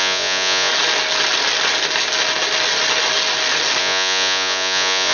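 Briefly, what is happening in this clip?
Flux-core wire-feed welding arc crackling and hissing steadily while laying a bead.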